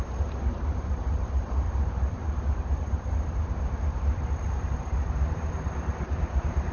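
Low, uneven rumble of a distant diesel freight locomotive, mixed with wind buffeting the phone's microphone.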